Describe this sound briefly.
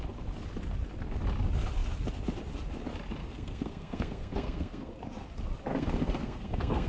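Mountain bike descending a woodland trail at speed: wind rushing over the handlebar-mounted microphone and tyres rolling through dry leaves, with scattered knocks and rattles as the bike goes over roots and rocks.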